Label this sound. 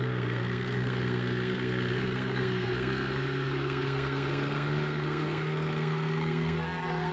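tractor engine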